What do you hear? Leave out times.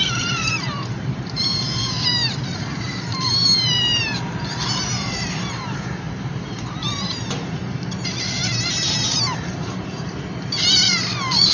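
Kittens mewing over and over, high-pitched cries that bend up and down in pitch, often several in quick succession.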